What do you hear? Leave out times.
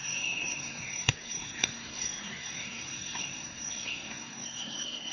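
Small metal tool parts, a hex bit and socket adapter, clicking sharply as they are handled and fitted together.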